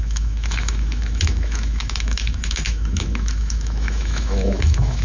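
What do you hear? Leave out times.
Thin cured-resin support struts snapping off a resin 3D-printed model car body as they are broken away by hand, in irregular flurries of small sharp clicks and crackles.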